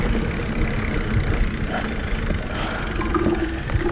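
Wind rushing over the microphone and the rumble and rattle of a mountain bike rolling over a dirt fire road, with a short steady tone near the end.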